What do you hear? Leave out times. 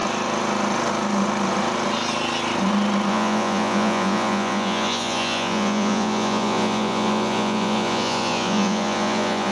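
Small engine driving a concrete poker vibrator, running steadily while the vibrating shaft is worked through freshly poured concrete.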